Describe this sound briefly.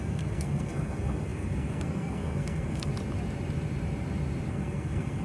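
Steady low rumble of cabin noise inside a Boeing 747-400 airliner, with a faint constant hum and a few faint ticks; the seatback safety video's soundtrack is too quiet to be heard over it.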